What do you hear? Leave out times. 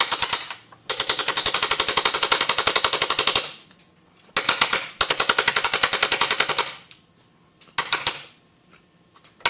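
DeWalt cordless impact wrench hammering in about six short bursts of rapid blows, running in the bolts that hold the new front hub assembly to the steering knuckle.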